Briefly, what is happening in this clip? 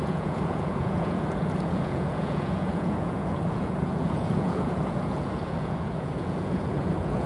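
A passing general cargo ship: a steady low engine drone mixed with the rush of water from its bow wave.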